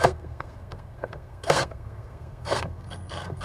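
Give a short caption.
Milwaukee cordless impact driver run in short bursts to snug 8 mm bolts: two quick runs of about four bursts each.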